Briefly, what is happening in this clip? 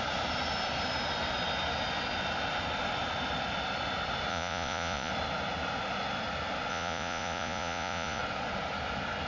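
English Electric Lightning's twin Rolls-Royce Avon turbojets in a ground run.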